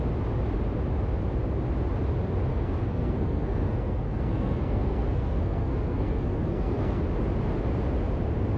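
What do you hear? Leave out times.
Steady rush of wind on the camera microphone while riding a bicycle through city streets, heavy and low, with no change over the stretch.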